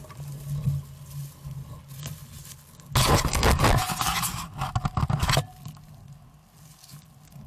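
Trail camera being handled and shifted: loud scraping and rustling right against the camera housing for about two and a half seconds, starting about two and a half seconds in, with lighter knocks and scrapes before it.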